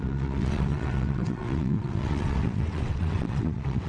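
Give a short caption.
Wind buffeting the microphone on a boat, a steady low rumble, with faint steady tones in the background.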